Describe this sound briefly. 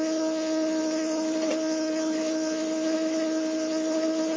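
Cessna 172N's four-cylinder Lycoming engine and two-blade propeller droning steadily in cruise, with rushing wind noise, heard from a camera mounted on the outside of the plane.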